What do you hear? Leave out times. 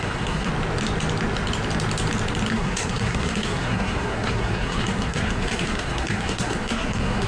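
Fast, continuous typing on a Keycult No. 1/65 mechanical keyboard fitted with Tealios v2 linear switches lubed with Krytox 205g0: a dense, even stream of keystrokes.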